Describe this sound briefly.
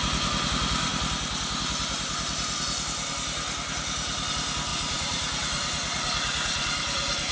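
Band sawmill running steadily, its vertical blade ripping albasia wood lengthwise, a continuous machine drone with a high hiss.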